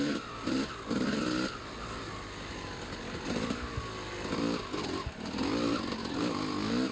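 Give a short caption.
Dirt bike engine being ridden hard, the revs rising and falling over and over as the throttle is opened and closed.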